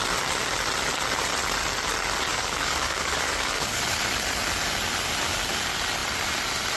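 Heavy rain pouring down onto pavement: a steady, dense hiss of drops.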